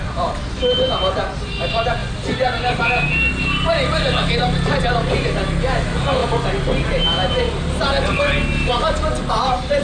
Seafood selling
Binaural recordings
Sony PCM D100+ Soundman OKM II